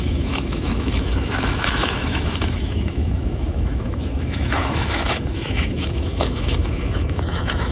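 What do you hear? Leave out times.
Dry corn stalks and husks rustling as ears of dried Hickory King dent corn are pulled off by hand.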